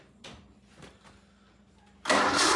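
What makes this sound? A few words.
car engine starter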